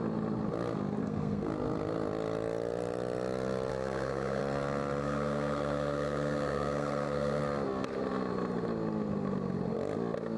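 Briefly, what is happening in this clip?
Dafra Zig 100 scooter engine running through a bare exhaust pipe with the muffler tip broken off, very loud.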